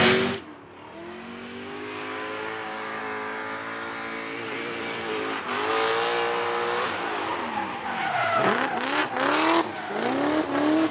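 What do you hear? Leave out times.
Engine-swapped BMW E30 drift cars revving hard at full throttle, the engine pitch repeatedly climbing and dropping as they slide sideways with the rear tyres spinning and smoking.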